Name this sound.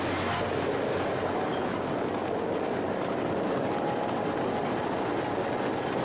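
fountain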